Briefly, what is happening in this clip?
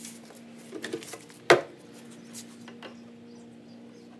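Light clicks and taps of tools and cabinet hardware being handled.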